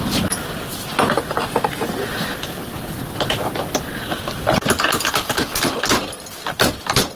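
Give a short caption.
Steel hand tools and a cast-iron block clinking and clattering as they are handled on a milling machine's vise table.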